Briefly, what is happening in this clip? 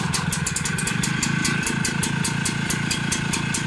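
Bombardier Rotax engine of a Rasant Puma 90 walk-behind hay mower running just after being started.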